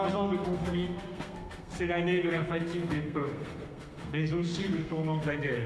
Fourneyron, Saint-Étienne, France - St-Etienne - 11/11/2017
St-Etienne - Loire
Place Fourneyron
Cérémonie du 11 novembre 2017